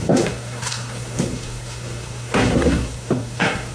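A handful of short knocks and clatters of objects being handled on a table, the loudest about two and a half seconds in, over a steady low hum.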